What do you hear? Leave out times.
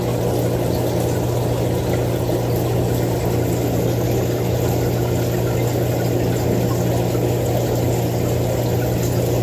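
Aquarium water trickling and pouring steadily over a low, even hum, the tank's circulation running.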